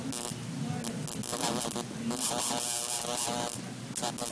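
High-voltage spark arcing from a flyback transformer driven by a 100-watt CFL ballast, crackling and hissing in short irregular bursts, with a few sharp snaps near the end.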